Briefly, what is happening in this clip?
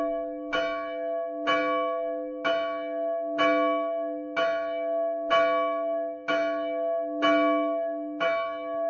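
Small bronze church bell tuned to about C-sharp (cis²), 188 kg and 680 mm across, cast by the Fischer brothers of Trnava in 1939, swinging alone and ringing.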